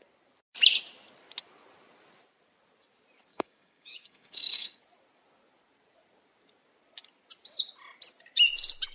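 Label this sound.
songbird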